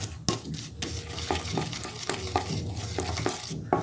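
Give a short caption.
Spatula stirring and scraping molten sugar around a kadhai in irregular short strokes and taps, with a light sizzle from the hot syrup. The sugar is melting down into syrup for sesame brittle.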